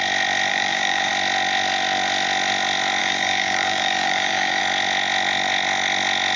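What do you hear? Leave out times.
Woscher i6 portable tyre inflator's compressor running steadily as it pumps air into a motorcycle tyre: an even mechanical buzz with a steady high whine over it.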